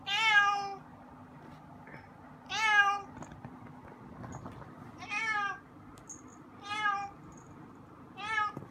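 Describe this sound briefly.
A tabby-and-white domestic cat meowing over and over.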